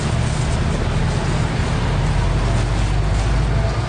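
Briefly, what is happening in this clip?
Road traffic: a steady low rumble of vehicle engines running.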